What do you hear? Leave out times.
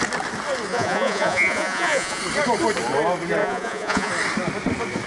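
Players shouting and calling to one another on an outdoor bandy rink, over the steady scrape of skates on ice and occasional sharp clacks of sticks and ball.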